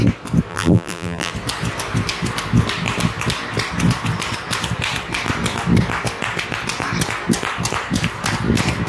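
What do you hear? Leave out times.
Hair cracking during a scalp massage: tufts of hair are gripped and tugged, giving a string of sharp snapping crackles, with fingers rubbing through the hair.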